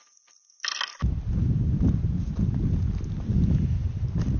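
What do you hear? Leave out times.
Dense crackling and rustling of tent nylon and camp gear being handled and packed, many quick sharp clicks.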